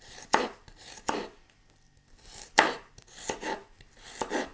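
A knife chopping carrots on a wooden cutting board: about ten uneven knocks of the blade through the carrot onto the board, with a pause of a second or so in the middle.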